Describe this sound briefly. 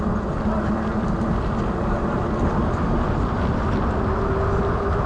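Wind rushing over the microphone of an action camera riding along at speed, a steady low roar, with a faint electric motor whine that drifts up and down in pitch.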